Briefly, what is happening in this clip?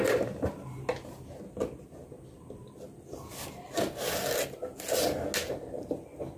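Knife slitting okra pods lengthwise on a plastic cutting board: a few short scrapes and taps of the blade on the board.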